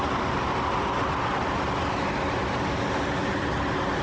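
Steady low rumble of car engines and road traffic, with no single event standing out.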